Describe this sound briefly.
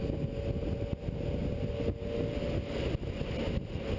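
A small two-stroke moped engine runs at steady road speed with heavy wind rush on the microphone.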